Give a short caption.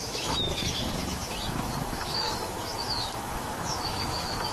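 Small songbirds chirping and twittering.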